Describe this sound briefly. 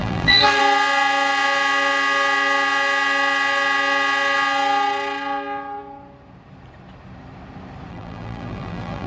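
KAI CC 206 diesel-electric locomotive running with a steady engine drone.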